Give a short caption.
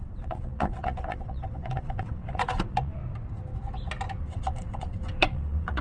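Irregular sharp metal clicks, taps and scrapes of a hand tool working at an engine's metal coolant connecting pipe to pry it loose, over a low steady rumble.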